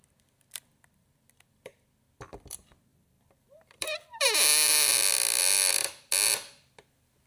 Sound effects > Objects / House appliances
Squeaky chair 2 - Dji-mic3
Subject : My squeaky office chair before applying some WD-40 (it fixed it a charm). Date YMD : 2025 October 21 Location : Indoor. Hardware : Dji-Mic3 internal recording. Weather : Processing : Trimmed and normalised in Audacity.
squeeky, grincing, mic3, metal, Dji-Mic3, chair, squeak, Omni, office-chair, Dji, squeaky